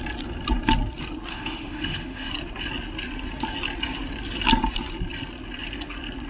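Mountain bike rolling along a paved path: a steady hum of tyres and drivetrain, with a few sharp rattles or clicks about half a second in and again a little past halfway.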